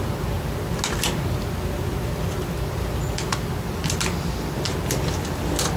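Cellophane-wrapped masking tape packages handled in the hands, giving scattered light crinkles and clicks, then a soft tap as one package is set down on a cloth-covered table near the end.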